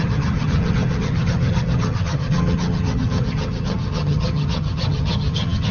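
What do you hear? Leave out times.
Hand pruning saw cutting through a cherry tree branch in quick, even rasping strokes.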